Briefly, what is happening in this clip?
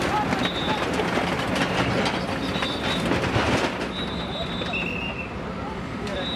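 Tracked excavator demolishing brick buildings.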